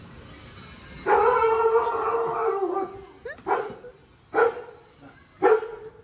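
German Shepherd howling for about two seconds, then giving three short barks about a second apart, an excited greeting for someone arriving home.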